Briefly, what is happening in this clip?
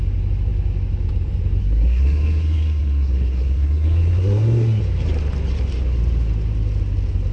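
Ram Power Wagon's 6.4-litre HEMI V8 running under load, its revs rising and falling several times.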